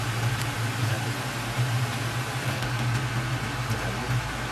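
Toyota Tacoma's engine idling, a steady low hum heard from inside the cab.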